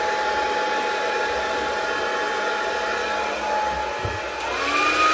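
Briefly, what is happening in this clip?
Hair dryer blowing wet acrylic paint across the canvas in a Dutch pour.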